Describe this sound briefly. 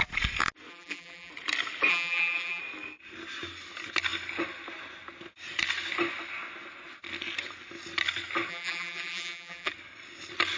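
Hockey skate blades scraping and carving across the ice, broken by sharp cracks of sticks hitting pucks.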